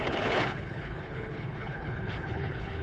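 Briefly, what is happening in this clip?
Steady road and engine rumble inside a car on a slushy highway.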